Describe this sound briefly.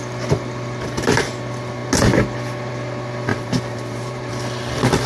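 Cardboard box being opened by hand: short rustling and scraping bursts of tape and cardboard.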